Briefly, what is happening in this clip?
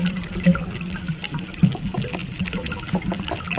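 Muffled underwater water noise with a low steady hum, broken by scattered clicks and knocks.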